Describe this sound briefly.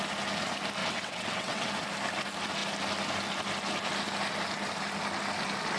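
Pan of chicken menudo stew simmering and sizzling on a gas stove: a steady hiss.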